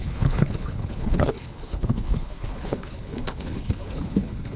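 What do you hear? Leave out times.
Wind buffeting a body-worn camera microphone, with rustling of rubber waders and short knocks from a plastic bucket being handled.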